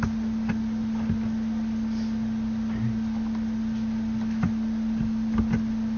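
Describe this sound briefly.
Scattered soft clicks of a computer mouse and keyboard, nine or so at uneven intervals, over a steady low hum.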